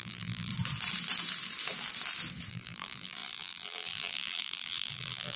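Paniyaram batter sizzling in hot fat in the wells of a kuzhi paniyaram pan, with light scrapes and clicks of a metal spoon turning the balls over. The sizzle gets louder about three and a half seconds in, as a ball is flipped onto its uncooked side.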